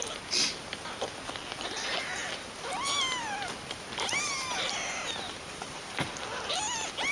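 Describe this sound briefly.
Ten-day-old kittens mewing.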